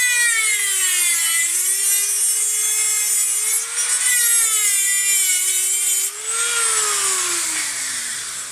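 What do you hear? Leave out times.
Handheld rotary tool with an abrasive cut-off wheel cutting thin sheet metal.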